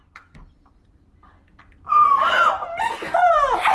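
A girl shrieking loudly in shock at her hair being cut, in long sliding cries that start about halfway through. Before that there are only a few faint clicks.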